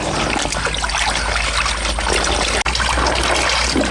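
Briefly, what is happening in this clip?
Water trickling and sloshing, with scattered small splashes.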